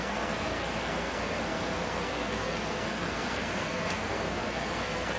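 Steady room noise: an even hiss with a low hum underneath, broken near the end by an abrupt moment of dead silence at an edit.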